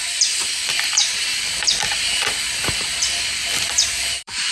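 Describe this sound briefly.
Scattered light clicks and knocks of hand work on bamboo over a steady high hiss.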